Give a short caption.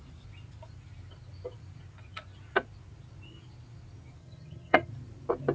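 A few sharp light clicks and taps from handling a bamboo kite-flute set, varnish brush and tin lid.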